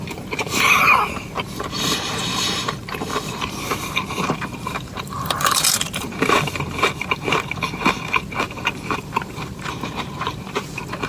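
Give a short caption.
Tortilla chips being bitten and chewed close to the microphone: crisp crunching.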